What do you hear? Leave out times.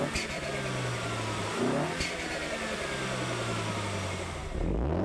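Mini F56 John Cooper Works 2.0-litre turbocharged four-cylinder revved repeatedly in short throttle blips, each rising sharply and falling back to idle, heard from a microphone in the engine bay.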